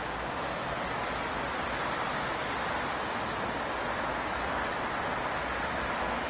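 Distant road traffic: a steady, even hiss and hum with no distinct events.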